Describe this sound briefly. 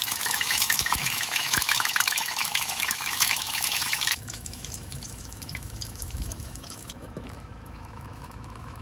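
Portable gas-canister camp stove hissing under a small pot of boiling water, turning crackly and bubbly.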